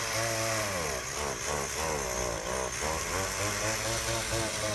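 Petrol two-stroke chainsaw running without cutting, its engine pitch rising and falling again and again as the throttle is blipped.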